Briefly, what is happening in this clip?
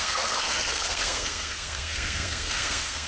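Skis scraping over packed, groomed snow through a run of turns, the noise swelling and fading with each turn, over a steady low rumble of wind on the camera's microphone.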